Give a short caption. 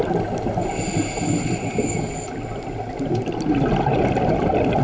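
A scuba diver breathing through a regulator, heard underwater. Each inhale is a hiss with a faint high whistle, and each exhale is a rush of bubbles.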